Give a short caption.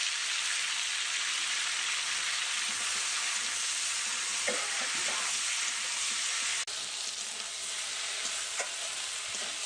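Potatoes, pumpkin stems and ginger-cumin paste sizzling in oil in an aluminium wok while being sautéed down (kashano), with a spatula stirring and scraping through the pan and a couple of sharp clicks against the metal.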